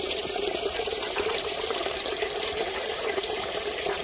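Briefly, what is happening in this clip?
Small stream flowing steadily, an even rushing and trickling of water.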